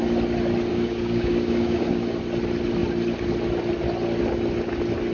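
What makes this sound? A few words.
outboard motor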